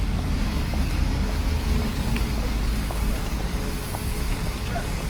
Poznan, Sobieskiego housing estate - paiting a zebra
Two workers painting a zebra crossing with spray paint. one operating the machine the other shaking the cans, separating the empty ones, knocking them on the road. Talking. Hum of the industrial vacuum cleaner coming form the auto cleaner in the background. Sounds of the nearby tram loop.
Poznan, Poland, 18 April